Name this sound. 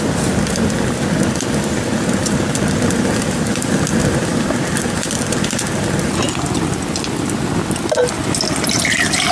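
water pouring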